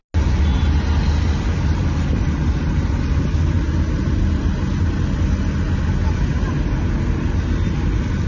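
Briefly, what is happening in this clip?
Wind from the open windows of a moving car buffeting the microphone, over the low rumble of the car on the road.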